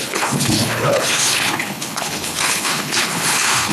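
Scattered light knocks, clicks and rustles of people moving and handling things at a table, with no talk.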